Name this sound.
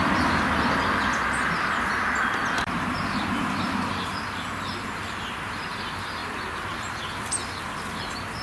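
birds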